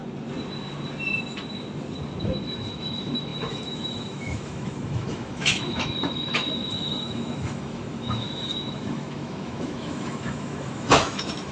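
Express passenger train running slowly into a station, its wheels rumbling on the track. A thin high squeal comes and goes, and sharp clacks sound over rail joints or points, the loudest near the end.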